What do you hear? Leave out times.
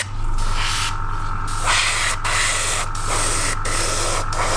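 Airbrush spraying Stynylrez primer in short hissing bursts with brief gaps between them, primer that is not spraying very well.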